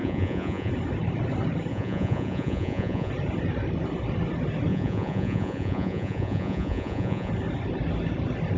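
Steady cabin noise of an Avro RJ100 taxiing, its four turbofan engines running evenly at low power, heard from inside the cabin.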